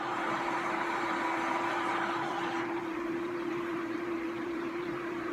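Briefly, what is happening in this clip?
A steady mechanical hum with one constant low tone under a whirring hiss, like a fan or household appliance running in the room.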